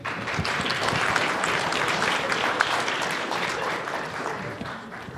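Audience applauding: clapping starts a moment in, holds steady through the middle and dies away near the end.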